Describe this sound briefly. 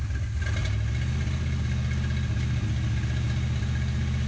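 Buick 455 V8 of a 1972 GS 455 idling steadily just after a cold start.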